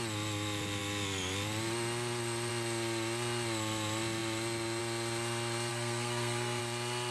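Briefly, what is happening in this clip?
Small 3.3 hp engine of a CY50 mini power tiller running at high speed while its rotary tines churn into the soil.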